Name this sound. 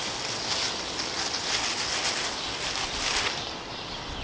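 plastic bag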